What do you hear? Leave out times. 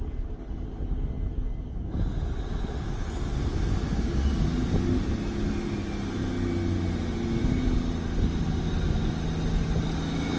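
British Rail Class 150 diesel multiple unit pulling away from the platform on its underfloor Cummins diesel engines.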